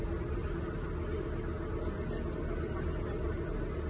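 A cross-river ferry's engine running with a steady low rumble while under way.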